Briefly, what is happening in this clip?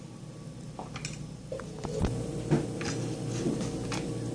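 Stiff starched-satin flower petals handled in the fingers.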